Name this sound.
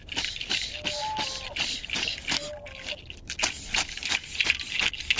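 herb bundle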